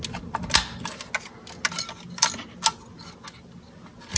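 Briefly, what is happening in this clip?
Handling noise from a Yashica Electro 35 GS rangefinder camera as it is turned over in the hands and its back door is opened: scattered sharp clicks and knocks from the metal body, with soft rustling in between.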